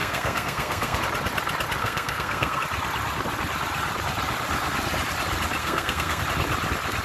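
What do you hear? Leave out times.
Vehicle engines running steadily while moving along a wet road, among them the single-cylinder diesel of a công nông, a three-wheeled farm truck loaded with crushed stone, close ahead.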